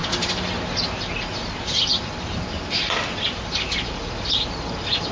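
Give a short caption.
Softball bat striking pitched balls.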